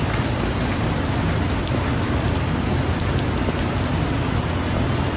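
Heavy rain falling steadily on wet pavement: an even hiss with a few sharper drop ticks.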